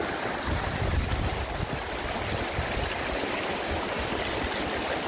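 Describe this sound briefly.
Muddy storm runoff rushing steadily down a gravel channel over stones, with irregular gusts of wind buffeting the microphone.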